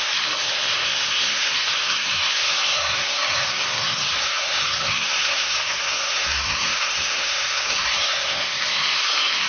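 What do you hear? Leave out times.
Electric angle grinder with a sanding disc running steadily while grinding and shaping a wooden block, its motor whine wavering slightly in pitch.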